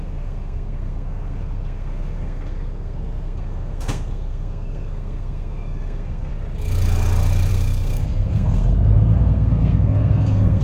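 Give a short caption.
Inside a city bus: the engine rumbles steadily.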